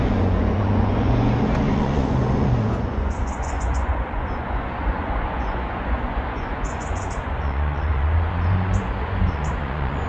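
Distant train engine running low and steady as a locomotive approaches, its note rising and falling, with birds chirping in short bursts from about three seconds in.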